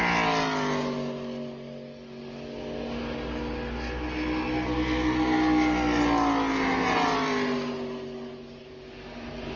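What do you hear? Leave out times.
ARCA Series stock cars' V8 engines at full throttle, several cars passing one after another through the Esses.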